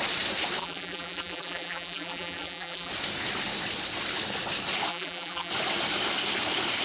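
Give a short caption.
Water running under and behind the ice of a frozen waterfall.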